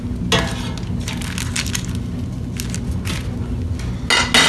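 Metal kitchen tongs clicking and scraping against bratwursts and the parchment-lined air fryer basket as the sausages are turned. About four seconds in comes a loud, ringing double clatter as the tongs are set down on a plate.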